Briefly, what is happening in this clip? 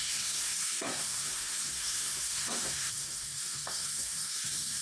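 Sliced artichoke sizzling in olive oil in a frying pan over medium heat.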